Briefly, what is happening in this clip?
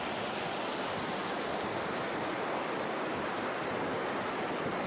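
Mountain waterfall: white water rushing over a rock lip heard up close, a loud, steady, dense rush.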